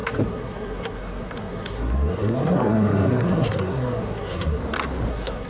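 2014 Lexus IS 350's 3.5-litre V6 engine idling in Park, then revved once: the pitch rises for about a second and drops back to idle.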